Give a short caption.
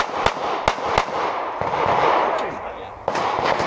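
Handgun shots fired in rapid strings.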